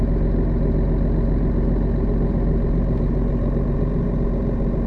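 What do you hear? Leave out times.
Setra S 315 NF city bus with a manual gearbox, its diesel engine running steadily.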